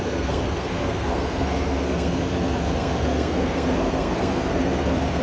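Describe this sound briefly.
Steady hiss-like supermarket room ambience, with faint voices in the background.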